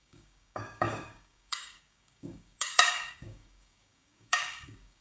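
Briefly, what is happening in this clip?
A metal fork scraping and clinking against a ceramic serving tray while boiled potato pieces are pushed off into a glass bowl.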